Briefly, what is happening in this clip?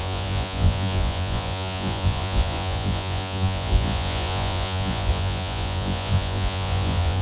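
Heavy rain falling on a car's roof and windshield, heard from inside the cabin as a steady hiss.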